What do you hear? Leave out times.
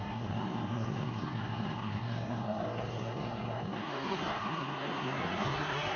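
Monster truck engines, supercharged V8s, running with a steady drone.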